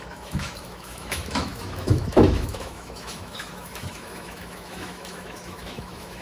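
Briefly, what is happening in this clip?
A few soft thumps and knocks of kittens playing around a cardboard box on a wooden floor.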